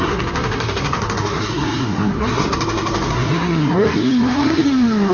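Several motorcycle engines revved again and again, the blips overlapping. Each rev climbs quickly, holds at high revs for a moment, then winds slowly back down.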